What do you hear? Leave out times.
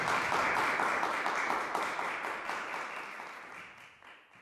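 Audience applauding.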